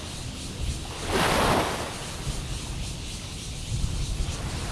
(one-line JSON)
{"title": "淡水榕堤, Tamsui District, New Taipei City - On the river bank", "date": "2015-08-07 18:16:00", "description": "Before typhoon, Sound tide, Cicadas cry\nZoom H2n MS+XY", "latitude": "25.17", "longitude": "121.44", "altitude": "7", "timezone": "Asia/Taipei"}